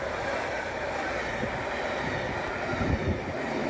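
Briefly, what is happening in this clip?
Electric-hauled freight train of wagons carrying lorry semitrailers passing close at speed: a loud, steady rolling noise of steel wheels on rails, with scattered knocks.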